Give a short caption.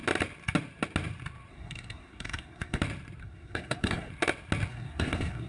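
Fireworks show: aerial shells bursting in a rapid, irregular series of sharp bangs. Two stretches of steady hiss come from ground fountains burning.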